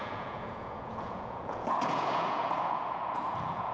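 Racquetball play echoing in an enclosed court. There is a sharp smack right at the start. About one and a half seconds in come two quick, loud cracks of the ball on racquet and wall, followed by a ringing echo off the walls.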